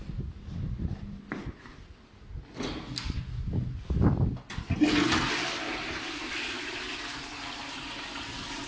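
Toilet flushing: a sudden loud rush of water starts about four and a half seconds in and carries on steadily, easing a little. Before it come a few knocks and handling noises.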